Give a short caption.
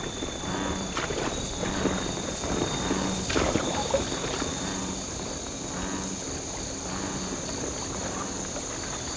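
Night insects trilling in a steady, high-pitched chorus, with a faint low note repeating irregularly beneath it and a few soft taps.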